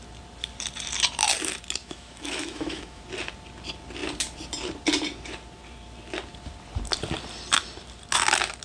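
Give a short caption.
Close-miked crunching and chewing of crisp snack chips.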